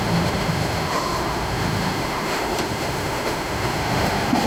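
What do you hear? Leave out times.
Lexus RX330's V6 engine running as the SUV drives slowly over rough ground, a steady low drone.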